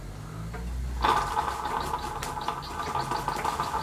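Steam hissing from a Castle Products Model B toy steam engine, starting abruptly about a second in and running steadily with a fast, irregular crackle of ticks.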